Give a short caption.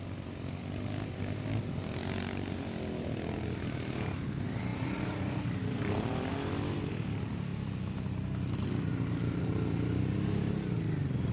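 Adventure-touring motorcycle engines revving up and down as the bikes accelerate through loose sand.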